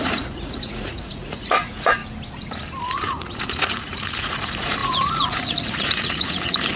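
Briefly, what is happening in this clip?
Birds calling.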